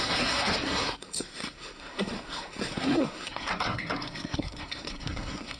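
Climbing rope and metal rigging hardware being handled: scattered clicks and clinks with rustling, and one short low sound about two and a half seconds in.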